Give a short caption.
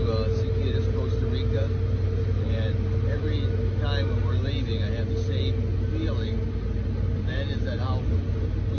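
Cabin noise inside a moving minibus.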